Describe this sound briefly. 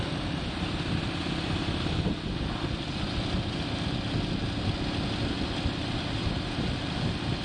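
Steady engine drone with wind and road noise from a vehicle cruising along a winding road.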